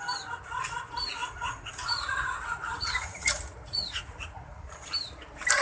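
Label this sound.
rooster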